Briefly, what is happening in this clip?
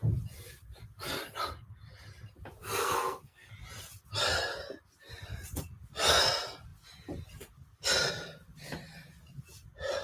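A man breathing hard from exertion during kettlebell reps.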